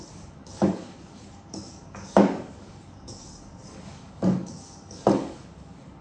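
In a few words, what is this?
counter thump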